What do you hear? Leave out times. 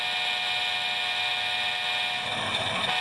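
Recorded diesel locomotive air horn from a Tsunami sound decoder, played at full volume through the small speaker of an HO-scale model locomotive.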